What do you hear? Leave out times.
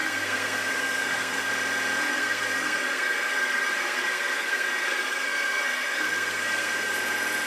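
Grizzly G0755 mill/drill running with a steady motor whine as a twist drill in its chuck bores into a part held in the milling vise.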